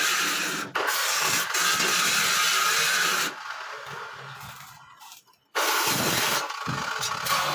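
Stick arc welding on a steel grill gate: steady noise of the arc, broken briefly about half a second in and dying away about three and a half seconds in. Loud, rough noise starts again about five and a half seconds in.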